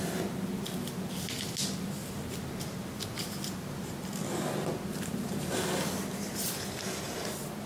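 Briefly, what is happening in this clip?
A sheet of origami paper being folded and creased by hand: irregular crisp crackles and rustles as folds are pressed flat, with a few sharper snaps.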